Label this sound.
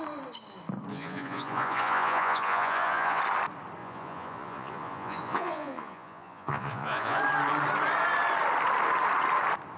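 crowd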